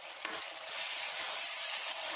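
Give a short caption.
Boneless mutton pieces and onions sizzling in hot oil in an iron kadai, frying dry with no water added, while a steel spoon stirs and scrapes them around the pan.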